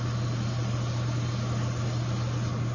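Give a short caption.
Airbrush hissing as it sprays paint, the trigger let off briefly a few times, over the steady low hum of the spray booth's exhaust fan.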